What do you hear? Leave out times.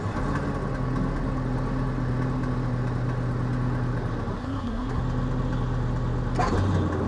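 Tow truck running down the road with a vehicle on its wheel lift: a steady engine and road drone whose pitch steps up and down a few times, with scattered rattles and clanks from the towing gear.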